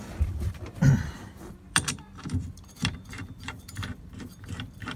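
Light metallic clicking and jangling, a few clicks a second, as the steering wheel nut is spun onto the steering column of a 1971 VW Beetle by hand. There is a louder knock about a second in.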